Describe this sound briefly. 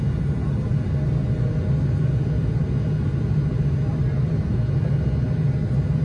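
Cabin noise of a Boeing 737-700's CFM56-7B turbofan engines at takeoff thrust, heard from a window seat as the jet leaves the runway and climbs: a loud, steady, deep rumble that holds even throughout.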